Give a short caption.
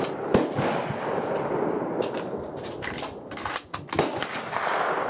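Gunfire from a busy outdoor firing line.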